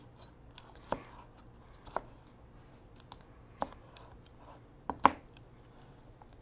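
Chef's knife slicing a bell pepper on a plastic cutting board: about six sharp, irregular knocks as the blade strikes the board, roughly a second apart, the loudest about five seconds in.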